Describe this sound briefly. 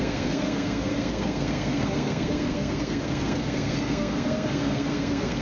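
Cabin noise of a Boeing 777-300 taxiing: a steady low drone from the idling engines and the rolling airframe, heard from inside the cabin.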